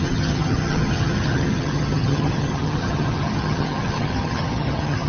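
Steady low rumble of road traffic, with a brief high-pitched warbling call just after the start.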